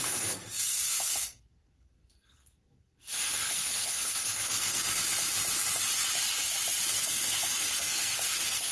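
Model steam locomotive chassis (Martin Evans 'Enterprise', an LNER V1/V3 tank engine) running on compressed air from a hand-held airline, as a bench test of its newly made piston valve and rings. Two short bursts of hissing, a brief pause, then a steady hissing run with faint quick exhaust beats.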